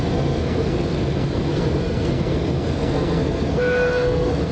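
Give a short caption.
Steady drone of a McDonnell Douglas MD-90's rear-mounted IAE V2500 turbofans and airflow, heard inside the passenger cabin in flight, with a constant low hum.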